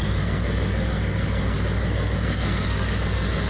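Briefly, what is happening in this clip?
Diesel train standing at the platform with its diesel engines idling: a steady deep hum that holds unchanged.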